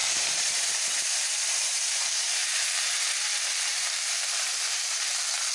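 Chopped fresh fenugreek leaves sizzling steadily in hot mustard oil in a kadhai, just after being added to the pan.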